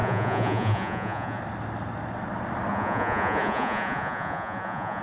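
Road traffic passing close by: a car swells and goes past about three to four seconds in, over a steady rushing noise. A low steady hum fades out in the first second or two.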